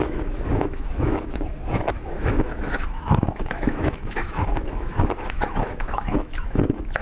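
Close-miked crunching of frozen flavoured ice being chewed, then a metal spoon scraping and crunching through crumbly ice in a glass bowl. Dense, irregular crackles and snaps throughout.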